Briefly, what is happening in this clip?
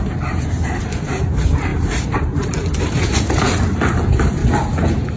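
German Shepherd dog panting close by, quick rhythmic breaths.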